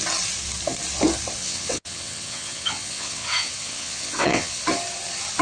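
Chopped vegetables sizzling in oil in a kadai, stirred with a wooden spatula that scrapes across the pan in short strokes.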